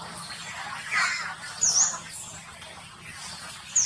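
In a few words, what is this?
bird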